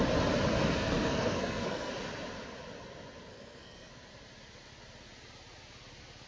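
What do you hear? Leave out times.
Small waves breaking and washing up a sandy beach.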